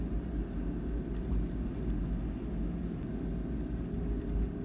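Steady low rumble of a car's engine and tyres on the road, heard from inside the cabin while driving at a constant speed.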